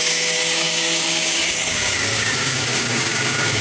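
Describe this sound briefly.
Corded angle grinder with a cut-off wheel cutting through an electric motor's metal housing, a loud steady grinding whine.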